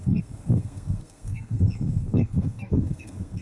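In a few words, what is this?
wind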